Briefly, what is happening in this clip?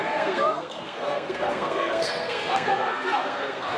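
Basketball dribbling and bouncing on a hardwood gym floor during live play, amid constant overlapping shouts and chatter from players, benches and spectators in a large, echoing gym.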